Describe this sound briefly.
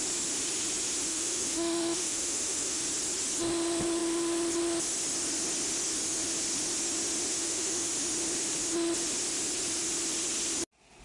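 Sandblasting cabinet's blast gun spraying abrasive in a steady loud hiss of air and grit, with a low steady tone that grows louder several times.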